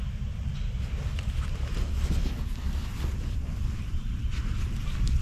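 Wind on the microphone, a steady low rumble, with a few faint clicks and rustles from handling.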